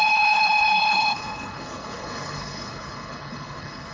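Diesel locomotive horn sounding one steady single-note blast that cuts off about one and a half seconds in, followed by a low engine rumble.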